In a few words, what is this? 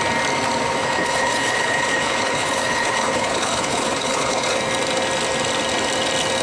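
milling machine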